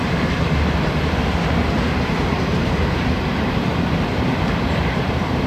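Steady low rumble of a freight train on the line.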